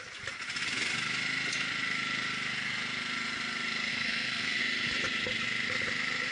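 Small engine of the barrel train's tow vehicle running steadily, picking up about half a second in as the train pulls away, with a few light knocks from the barrel cars.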